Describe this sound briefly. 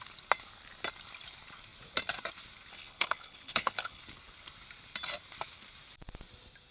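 Pani puri deep-frying in hot oil in a metal kadai, the oil sizzling steadily. A steel slotted ladle turns them and clinks and scrapes against the pan again and again.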